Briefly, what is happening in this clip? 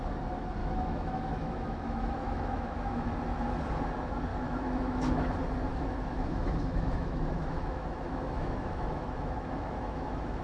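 Tram running on its rails with a steady rumble and an electric traction-motor whine.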